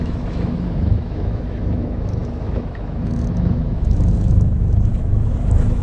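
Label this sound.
wind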